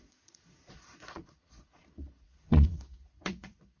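Cabin locker door being opened by hand: a few short clicks and knocks, with one heavy thump a little past the middle.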